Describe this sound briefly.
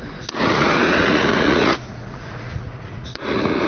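Footsteps and a couple of short hissing bursts.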